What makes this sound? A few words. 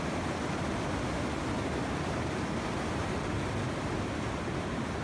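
river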